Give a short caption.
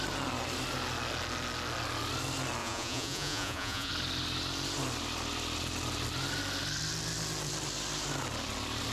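String trimmer engine running at working speed.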